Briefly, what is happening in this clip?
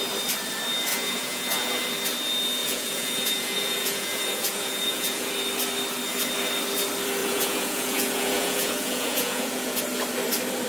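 Spiral paper tube making machine running: a steady mechanical hum and whir.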